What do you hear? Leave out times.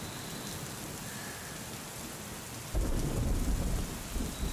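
Thunderstorm.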